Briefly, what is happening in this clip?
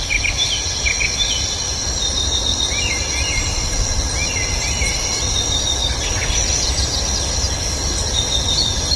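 Steady high-pitched drone of tropical forest insects.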